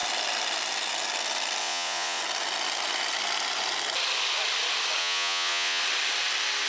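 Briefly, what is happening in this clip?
Multi-engine modified pulling tractor running hard under load.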